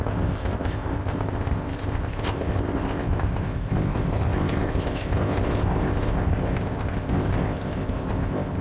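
Steady wind rumble on the microphone with sea noise, while a gill net is hauled hand over hand into a small fishing boat, with a few faint light knocks from the handling.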